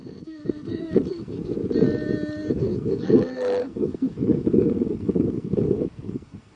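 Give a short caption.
Wind buffeting the camera microphone in gusts, a deep rumbling noise.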